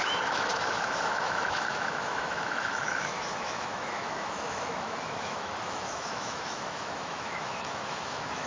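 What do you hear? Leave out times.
Outdoor garden ambience.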